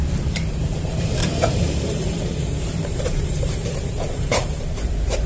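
Thin plywood panels of a small speaker box knocking and clicking lightly, several separate taps, as they are pressed and fitted together by hand, over a steady low rumble.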